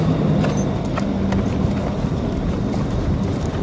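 A young grey Arabian colt walking under a rider on sand: soft hoofbeats with scattered light clicks, over a low steady hum.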